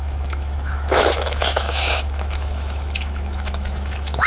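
A person biting into and chewing lobster meat close to the microphone, with two wet, crunchy bites about one and two seconds in. A short rising sound comes near the end.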